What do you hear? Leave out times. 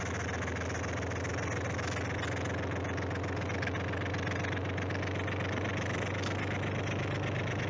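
Amtrak GE Genesis P32AC-DM diesel locomotive passing with its train of passenger cars: the diesel engine runs steadily under the wheel and rail noise.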